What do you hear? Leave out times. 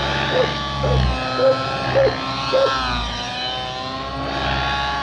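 Nitro-powered 7HV RC helicopter flying aerobatics, its glow engine and rotor whine rising and falling in pitch as it manoeuvres.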